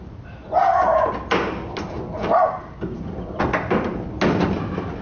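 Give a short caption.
Metal post extension sleeve knocking and scraping against the steel Colorbond fence post and top rail as it is worked down into the post: a string of sharp metallic knocks.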